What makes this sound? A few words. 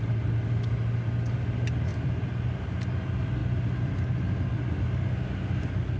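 car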